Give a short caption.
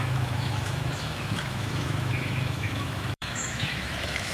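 Birds chirping in several short, high calls over a steady low hum, with a few faint clicks.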